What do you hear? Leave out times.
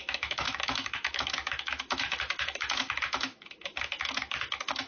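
Fast, steady typing on a compact mechanical keyboard fitted with stock Gateron optical red switches: a continuous clatter of keystrokes.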